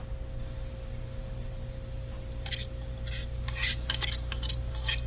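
A spoon scraping and knocking coconut chutney out of a blender jar into a glass bowl. There is one click just after the start, then a run of short scrapes and clinks in the second half.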